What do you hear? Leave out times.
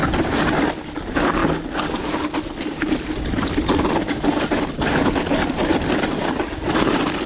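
Electric mountain bike being ridden on a rough trail: continuous tyre rumble with frequent rattles and knocks from the bike, and wind buffeting the camera microphone.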